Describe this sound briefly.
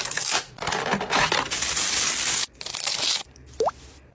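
Cardboard packaging of a FURminator deshedding tool being handled and torn open: a run of short crackling, tearing and crunching noises.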